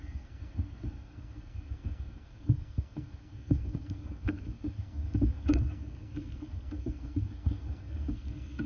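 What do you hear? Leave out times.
Anchor rope being hauled in by hand aboard a plastic sit-on-top kayak. Irregular knocks and clicks of the rope and hands against the hull sound over a low steady rumble of water.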